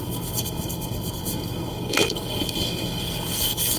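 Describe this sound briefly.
A paintbrush stroking thinned acrylic paint onto a sculpted broom handle, heard as faint, rapid, scratchy brushing.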